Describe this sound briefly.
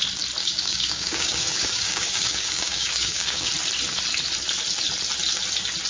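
Sliced garlic, onion and curry leaves sizzling in hot oil in a wok, with fenugreek seeds and black pepper.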